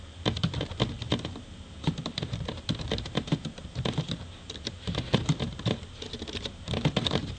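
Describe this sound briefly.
Typing on a computer keyboard: quick runs of key clicks broken by short pauses.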